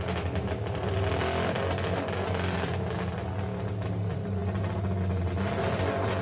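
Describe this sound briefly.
1972 MV Agusta 500/3 Grand Prix racer's air-cooled three-cylinder four-stroke engine running on warm-up, its revs rising and falling a little under light throttle.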